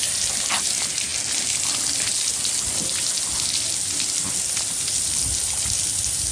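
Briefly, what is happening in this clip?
Lawn sprinkler spraying water onto grass.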